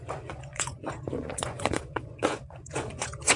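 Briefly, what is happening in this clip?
A person chewing a mouthful of food with the mouth closed, close to the microphone.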